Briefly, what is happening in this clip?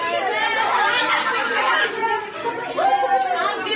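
A group of women talking and exclaiming over one another: loud, overlapping chatter with no single voice standing out.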